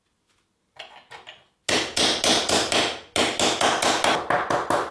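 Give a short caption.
Ball-peen hammer striking a small piece of sheet metal in the hollow of an end-grain wooden stump, dishing it. A couple of light taps come first.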